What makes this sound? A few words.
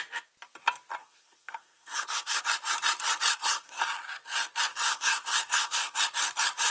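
file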